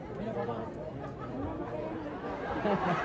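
Pre-show theatre audience chatting: many overlapping voices in a busy murmur, growing louder near the end.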